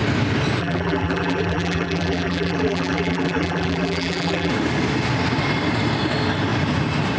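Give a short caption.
Double-stack intermodal train's well cars rolling steadily past: a constant rumble and clatter of steel wheels on rail, with occasional brief high-pitched wheel squeals.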